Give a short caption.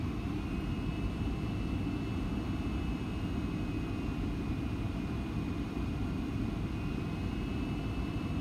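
Cabin noise inside a Boeing 757-200 on approach: a steady low rush of airflow and its Pratt & Whitney PW2000 engines, with a faint high whine that steps up and down in pitch several times.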